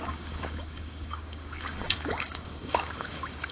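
Water trickling and lapping, heard as an irregular patter of small ticks and drips with a sharper click about one and a half seconds in, over a faint steady low hum.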